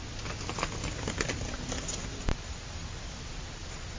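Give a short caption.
Steady low rumble and hiss of background noise.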